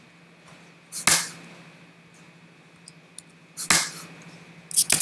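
Three sharp, single clacks of keys struck hard on a computer keyboard, about a second in, near four seconds and just after five seconds, as terminal commands are entered.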